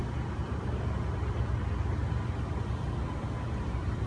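Wind blowing against the phone's microphone ahead of a thunderstorm, a steady low rumble.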